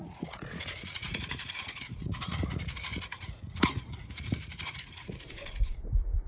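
Crackly rustling and tearing noise as a German Shepherd puppy grips, yanks and shakes a cloth tug rag, stopping suddenly about five and a half seconds in.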